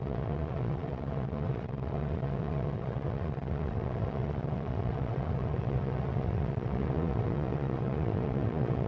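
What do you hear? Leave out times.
Kenworth W900L semi truck heard from inside the cab while driving: a steady engine drone with road noise that holds an even level throughout.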